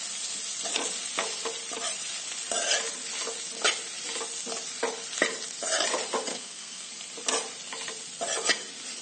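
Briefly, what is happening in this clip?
Chopped onion and capsicum sizzling in oil in a metal kadhai.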